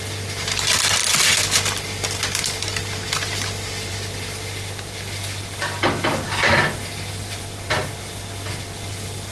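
Baking paper crinkling and a silicone spatula scraping and tapping on a lined metal baking tray as a grilled sweet potato half is set down, in short bursts: the loudest about a second in, more around six to seven seconds in.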